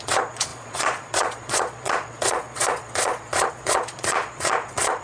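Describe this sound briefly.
Chef's knife cutting stacked daikon radish slices into thin strips on a plastic cutting board.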